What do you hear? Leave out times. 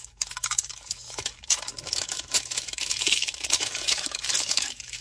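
Clear plastic shrink-wrap being peeled off a plastic toy canister and crinkled in the hand.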